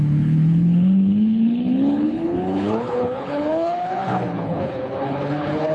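Lamborghini Aventador's V12 accelerating hard away from the camera, its pitch climbing steadily. It shifts up once, about four seconds in, with a brief drop in pitch, then climbs again.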